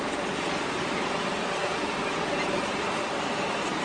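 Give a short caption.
Electric fan running steadily, blowing the smoke away while a laser engraver burns lettering into a wooden plate.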